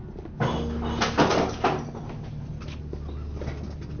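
A wooden door clattering and the footsteps of several people walking in. It is loudest in the first two seconds, then trails off into lighter steps and knocks.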